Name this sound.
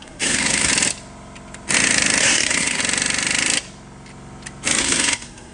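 impact wrench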